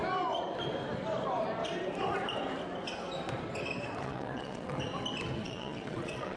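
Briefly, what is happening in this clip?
A basketball being dribbled on a hardwood gym floor during live play, with players and spectators shouting and talking throughout, echoing in a large gym.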